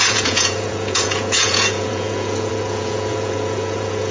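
A knife scraping and tapping across crisp, toasted ciabatta slices on a metal baking tray a few times in the first two seconds, spreading mashed garlic; after that only a steady low hum.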